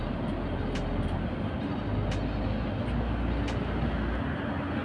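Steady engine and road noise inside an intercity coach cruising at about 90 km/h, with a low rumble and a faint tick about every second and a half.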